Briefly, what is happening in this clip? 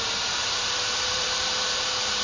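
Electric drill with a water-fed diamond core bit drilling wall tile.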